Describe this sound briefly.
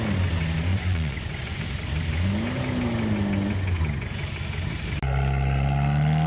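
Off-road 4x4's engine revving under load as it climbs a steep mud slope, its revs swinging up and down.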